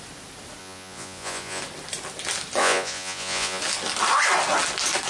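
Zipper of a glossy makeup bag being pulled open in a few short strokes, the longest about four seconds in.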